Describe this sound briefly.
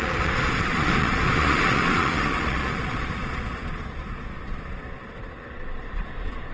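Small motorbike riding along a road.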